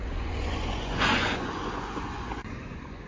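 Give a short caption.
Wind buffeting the microphone, a steady low rumble.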